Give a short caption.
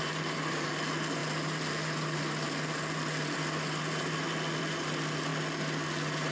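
Electric countertop blender running steadily with a jar full of curuba juice, a loud, even motor hum.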